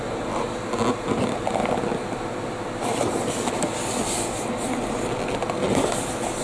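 Cardboard toy box handled and turned over in the hands: scattered rustles and light knocks of the cardboard, with a sharper knock about five and a half seconds in, over a steady faint hum.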